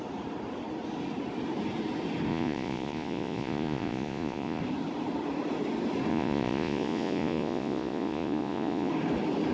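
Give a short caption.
Passenger coaches of a departing train rolling past along the platform: a steady rumble of wheels on the rails that grows gradually louder.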